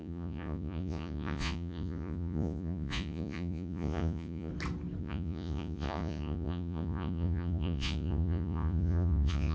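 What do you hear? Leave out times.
Close-miked chewing and wet mouth clicks of someone eating beef bopis with rice by hand, over a steady low hum.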